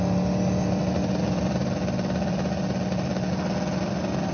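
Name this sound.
truck engine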